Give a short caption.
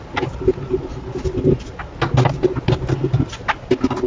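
Scattered light clicks and taps of a screwdriver on the screws and metal case of an inverter as its cover is taken off, with a dove cooing over it.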